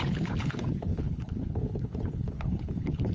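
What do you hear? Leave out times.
A hooked rainbow trout splashing at the surface beside a kayak.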